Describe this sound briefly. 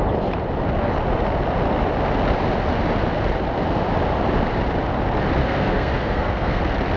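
Wind rushing over an action camera's microphone in tandem paraglider flight: a loud, even buffeting noise with no engine tone.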